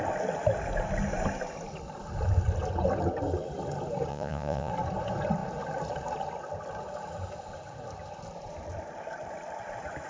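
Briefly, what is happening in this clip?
Scuba breathing heard underwater.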